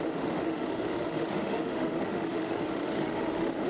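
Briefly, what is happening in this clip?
New York City subway train (6 line) moving through the station.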